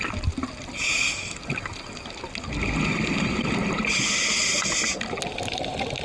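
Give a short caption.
Scuba diver breathing through a regulator underwater.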